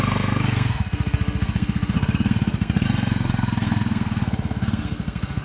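Honda Winner X motorcycle's single-cylinder 150 cc engine running with a quick, even firing rhythm as the bike rides off along a dirt track. It gets somewhat quieter near the end as it moves away.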